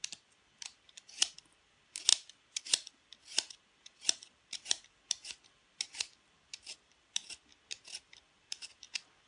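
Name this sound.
vegetable peeler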